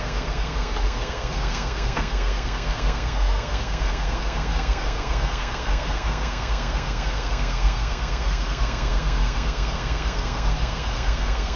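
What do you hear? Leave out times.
Bok choy and mushrooms simmering in a wok, a steady low rumble and hiss with no stirring.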